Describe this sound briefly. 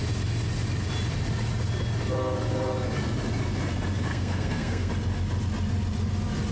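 Union Pacific diesel locomotives working under power as they approach and pass, a loud steady low engine drone, mixed with the wheel and rail noise of a freight train's tank cars rolling by on the adjacent track.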